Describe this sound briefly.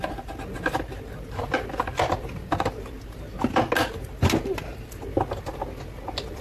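Scattered light clicks and taps of plastic parts being handled while a red silicone hose is pushed onto the white plastic steam/hot-water valve fitting of a Saeco Xsmall espresso machine.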